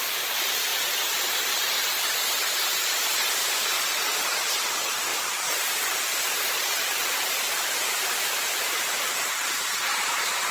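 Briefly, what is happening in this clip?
Union Pacific Big Boy 4014 steam locomotive's cylinder cocks blowing steam in a loud, steady hiss.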